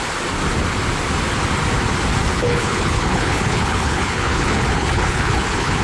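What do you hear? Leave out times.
Water rushing through an enclosed water-slide tube as a rider slides down, a steady rush of water and sliding noise.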